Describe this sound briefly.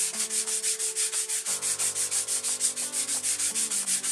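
Hand sanding.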